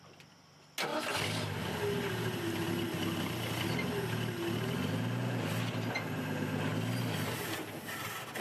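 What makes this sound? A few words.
truck engine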